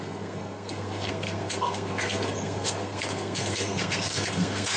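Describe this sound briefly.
Five-week-old Entlebucher Mountain Dog puppies at play, with a busy patter of paws and rustling newspaper.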